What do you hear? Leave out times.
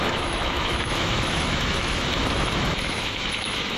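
Steady rush of wind on the microphone mixed with bicycle tyres rolling over a wet gravel road.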